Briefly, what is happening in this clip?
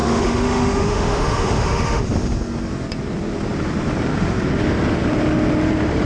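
A-Hobby dirt track race car engine heard from inside the cockpit at racing speed. Its note climbs steadily.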